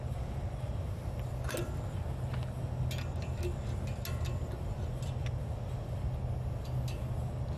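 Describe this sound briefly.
Scattered metal clicks and clinks from a hand wrench working the bolts on a post hole digger's frame and gearbox.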